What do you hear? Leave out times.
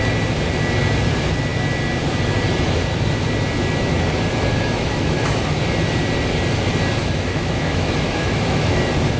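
The rear-mounted Pratt & Whitney JT8D turbofans of a McDonnell Douglas MD-82 running steadily during pushback: a constant high whine over a dense, even rumble.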